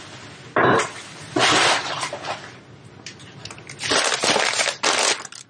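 Plastic produce bags and clamshell containers rustling and clattering as groceries are handled and set down on a granite countertop, with a sharp knock about a second in.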